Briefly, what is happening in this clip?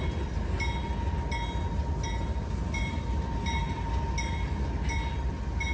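Freight train passing close by: a steady rumble of freight cars rolling on the rails.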